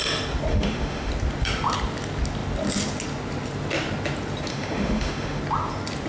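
Close-up eating sounds: chewing and slurping of soup, with scattered light clicks of a metal spoon against a glass bowl.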